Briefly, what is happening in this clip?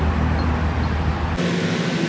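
Workshop machinery.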